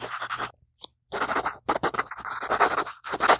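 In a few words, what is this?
pencil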